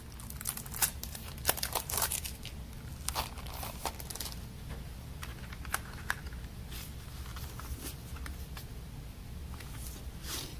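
Plastic shrink wrap being torn open and peeled off a CD jewel case, crinkling in a dense flurry of crackles for a few seconds from about half a second in, then scattered crinkles and clicks as the case is handled.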